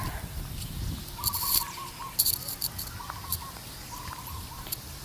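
Short trilled chirping calls repeating about once a second, over a steady low rumble of wind and handling on the phone's microphone.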